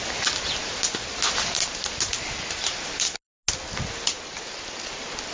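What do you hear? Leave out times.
Outdoor cooking over a wood fire: scattered sharp clicks and crackles from the burning firewood and knocks and scrapes from a metal wok being set down and handled.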